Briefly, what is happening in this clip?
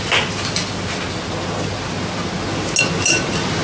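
Metal measuring spoon clinking against a glass mixing bowl while scooping cake-pop mixture. A few short sharp clinks come in pairs.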